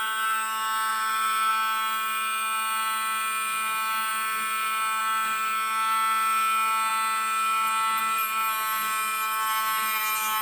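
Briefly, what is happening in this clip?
Small handheld electric rotary tool with a cutting disc switched on and running with a steady high-pitched whine.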